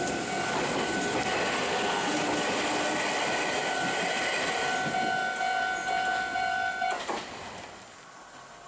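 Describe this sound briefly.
Japanese level-crossing alarm ringing a steady, rapidly repeating ding.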